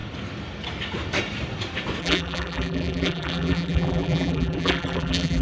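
Passenger coaches of a departing train rolling past, the wheels clacking over rail joints at irregular intervals. A low rumble grows louder through the second half.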